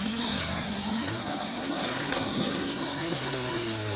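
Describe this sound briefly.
Small battery-powered ride-on quad driving on asphalt: a steady high motor whine, with a lower engine-like drone that rises and falls in pitch.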